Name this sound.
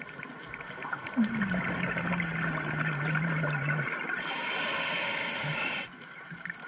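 scuba regulator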